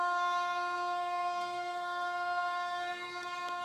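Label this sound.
train horn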